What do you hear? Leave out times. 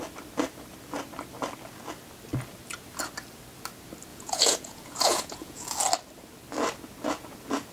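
Close-miked biting and chewing of raw red bell pepper: crisp crunches over a run of small wet chewing clicks.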